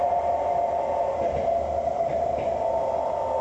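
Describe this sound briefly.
Kawasaki C151 MRT train running between stations, heard from inside the carriage: a steady rumble of the wheels on the track with a motor whine whose pitch wavers slightly.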